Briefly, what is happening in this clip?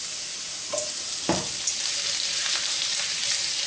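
Sliced garlic sizzling and crackling in hot olive oil in a wok, just starting to turn golden. A few sharp knocks come as it is stirred.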